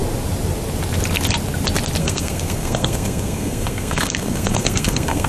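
American robin bathing in a shallow bird bath, flicking its wings and splashing: two bouts of quick, sharp splashes, about a second in and again about four seconds in.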